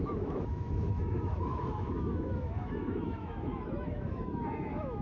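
Wind buffeting the microphone with a steady low rumble. Faint distant voices of players and spectators call out over it.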